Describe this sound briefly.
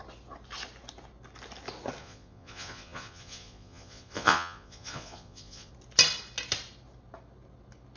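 Paper towel holder being unpacked by hand: the cardboard box and plastic wrappings rustle and crinkle, with irregular clacks as its plastic and metal parts are set down on the countertop.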